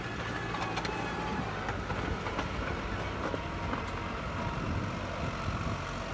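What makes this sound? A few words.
tractor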